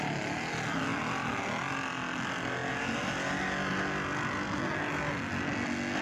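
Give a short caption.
Engine of a swamp buggy running hard as it ploughs through a muddy pond, its pitch wavering up and down, with the rush of churned mud and water.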